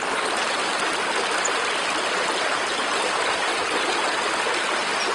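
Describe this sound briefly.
River water flowing over a stony bed, a steady unbroken rush.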